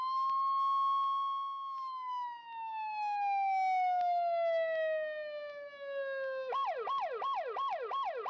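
A siren wailing: the pitch climbs at the start, holds, then slowly falls. About six and a half seconds in it switches to a fast yelp, warbling up and down about three times a second.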